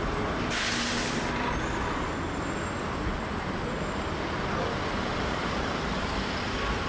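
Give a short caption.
Street traffic noise from passing vehicles.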